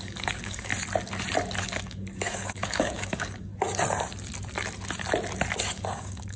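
A spoon stirring thick, wet aubergine and walnut paste in a stainless steel mixing bowl: irregular squelching with scattered soft knocks and scrapes against the bowl.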